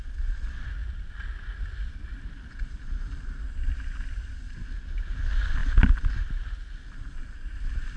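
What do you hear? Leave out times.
Skis sliding and scraping on packed snow, a steady hiss, under low wind rumble on a GoPro's microphone during a downhill run.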